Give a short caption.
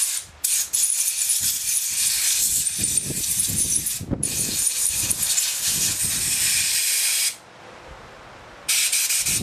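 Compressed-air blowgun blowing out an outboard carburetor body fresh from the ultrasonic cleaner.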